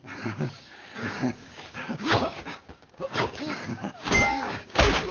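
Film duel soundtrack: men's shouts and grunts, then two heavy metal clashes about half a second apart near the end, as sword strikes meet a shield.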